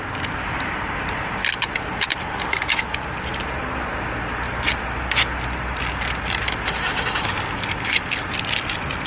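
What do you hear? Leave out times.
Packing tape and a package being handled: scattered crackles and scraping clicks over a steady low rumble.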